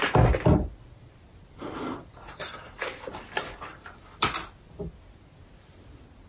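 Glass jars handled on a tabletop: one dull thud a third of a second in, then scattered light clicks and knocks for the next few seconds.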